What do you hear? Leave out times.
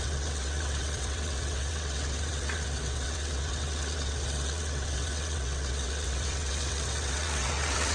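Borewell drilling rig's engine running steadily with a low pulsing throb.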